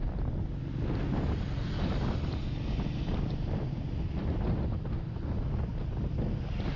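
Motorcycle engine running steadily at cruising speed, nearly buried under heavy wind buffeting on the microphone.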